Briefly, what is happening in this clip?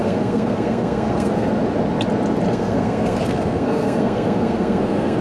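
Steady low noise of a car's cabin, with a few faint clicks and rustles of a wrapped burrito being bitten and chewed.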